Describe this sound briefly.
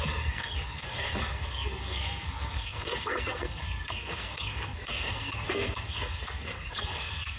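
Eating and table-handling sounds: scattered small clicks and taps of utensils, a glass and tongs.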